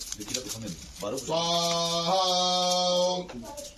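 A male voice chanting a Sanskrit mantra, then holding one long note for about two seconds, its pitch stepping up slightly halfway through.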